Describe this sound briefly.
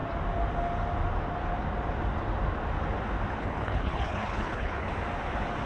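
Steady city road traffic from the riverside street, a wide hiss and low rumble.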